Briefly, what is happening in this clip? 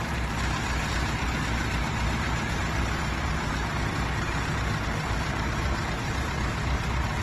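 Allis-Chalmers 175 tractor's engine running at a steady idle while its front loader is lowered.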